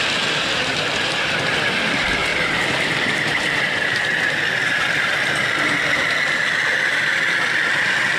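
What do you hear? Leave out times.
DCC sound from a model Class 47 diesel locomotive: the engine running steadily.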